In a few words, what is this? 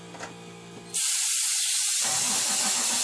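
air gun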